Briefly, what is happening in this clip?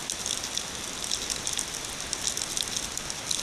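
Underwater reef ambience heard through a camera housing.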